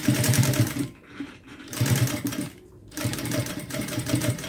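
Jack industrial sewing machine stitching a seam in three short runs, stopping and starting in between, each run a fast, even chatter of stitches.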